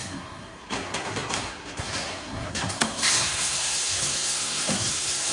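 Full-automatic PET bottle blow molding machine cycling: a run of sharp clicks and clunks from its pneumatic mechanism for about two seconds, then a sudden hiss of compressed air a little past halfway that holds steady.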